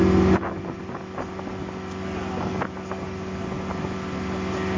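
A boat engine running steadily, with wind buffeting the microphone. The engine hum is loud for the first half second, then drops suddenly to a quieter level, with a few light knocks heard over the wind.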